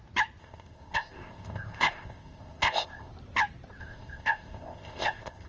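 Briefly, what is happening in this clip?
Water hens (rail-family waterbirds) calling over and over.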